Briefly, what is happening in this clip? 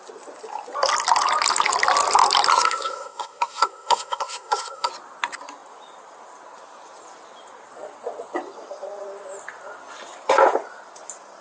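Hand food preparation with a stainless steel bowl.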